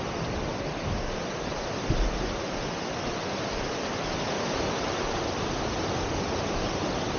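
Steady rushing noise of surf breaking on the beach mixed with wind on the microphone, with no clear engine tone. A brief low knock about one and a half seconds in.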